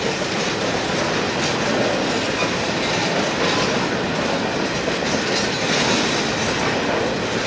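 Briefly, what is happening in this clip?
Empty coal hopper wagons rolling past on a curve: steady wheel-on-rail rumble with repeated clicking as the wheels cross the rail joints, and a faint high wheel squeal.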